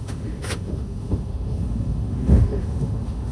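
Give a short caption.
Scattered plastic knocks and clicks from a hand-held oil syringe being handled at a gearbox fill hole, over a steady low rumble.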